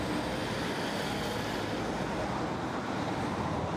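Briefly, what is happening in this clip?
Busy road traffic: cars and heavy Scania trucks passing, with tyre and road noise.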